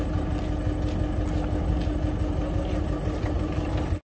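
An engine running steadily with a constant hum, cut off abruptly about four seconds in.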